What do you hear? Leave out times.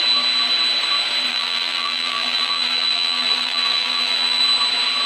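Table saw running steadily as a round, bark-covered log is fed slowly into the blade.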